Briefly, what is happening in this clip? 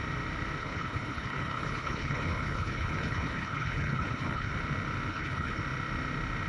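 Aprilia RSV 1000 R's V-twin engine running steadily while the motorcycle is ridden along the road, with wind rush over the bike and microphone.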